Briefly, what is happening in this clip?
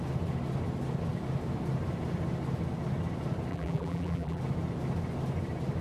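Steady low drone of a ship's diesel engine running at cruising speed over a constant hiss.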